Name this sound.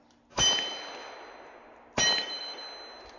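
steel target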